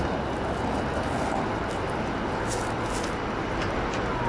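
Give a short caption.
Steady low rumble and faint hum of a railway station's ambience.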